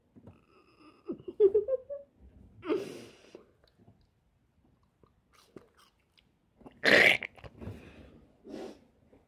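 A boy's breathing noises as he reacts to the heat of Flamin' Hot chips: a short vocal grunt near two seconds in, a noisy exhale about a second later, and one loud, sharp burst of breath about seven seconds in, followed by a few fainter breaths.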